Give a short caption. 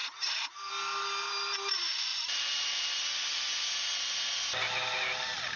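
A cordless drill boring through a thin aluminium bracket strip into a wood block beneath.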